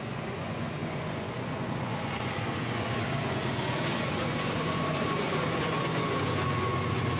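Diesel locomotive at the head of a passenger train approaching and passing close by: a steady engine rumble over dense running noise, slowly growing louder.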